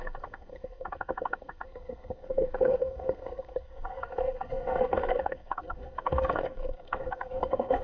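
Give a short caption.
Muffled underwater sound of river current rushing past an action camera held below the surface, with frequent irregular knocks and clatter.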